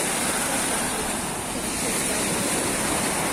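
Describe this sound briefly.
Steady rushing noise of wind and Black Sea surf, with no distinct events.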